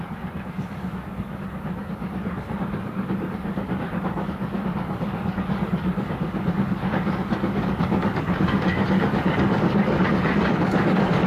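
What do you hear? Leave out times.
Steam locomotive working a passenger train past, its exhaust and running noise growing louder as it approaches.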